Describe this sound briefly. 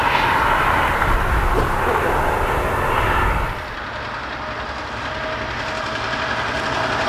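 Iowa Interstate 6988, a Chinese QJ class 2-10-2 steam locomotive, working past with its train rolling on the rails.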